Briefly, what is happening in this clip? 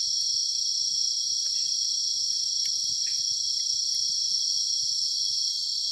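Night-time insect chorus: crickets shrilling in a steady, high, unbroken drone.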